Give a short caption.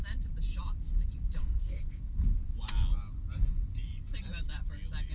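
Steady low engine and road rumble inside a moving truck's cab, with voices over it.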